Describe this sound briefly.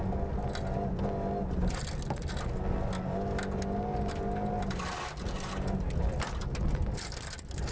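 Volvo 242 rally car's engine revving hard, heard from inside the cabin, its pitch holding steady for stretches and dropping briefly several times as gears change.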